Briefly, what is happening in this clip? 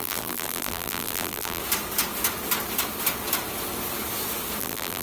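Freshly repaired tractor-driven Madho Engineering paddy thresher running at steady speed as bundles of paddy are fed into its drum.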